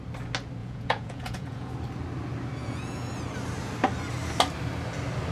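A few sharp knocks and clanks, irregularly spaced, with a short wavering high squeak in the middle, over a steady low hum.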